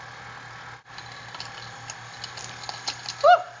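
A small home cotton candy maker running: its motor gives a steady low hum, with faint light ticks over it.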